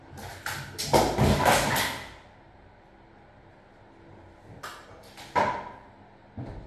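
Knocks and scraping from work on a metal step ladder at a ceiling opening. The loudest stretch of knocking and rubbing is about one to two seconds in. After a quieter spell there are single knocks about four and a half, five and a half and six and a half seconds in.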